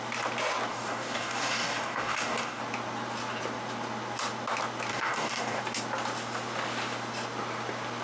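A few sharp small clicks and light handling noises, the loudest cluster about four and a half seconds in, over a steady low electrical hum.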